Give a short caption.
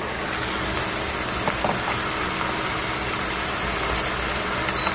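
Cabbage and carrots steaming and sizzling in a stainless-steel pot over a steady low hum. The hiss grows louder for a long stretch while the glass lid is off.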